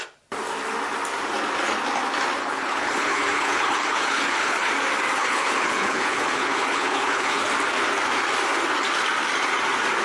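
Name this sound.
model train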